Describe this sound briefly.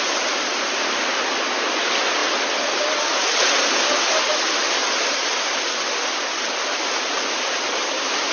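Small waves breaking and washing up a sandy beach: a steady hiss of surf that swells louder a few times as waves break.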